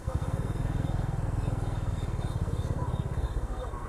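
A small motorbike engine running close by, a steady, evenly pulsing low sound, under faint chatter from the market.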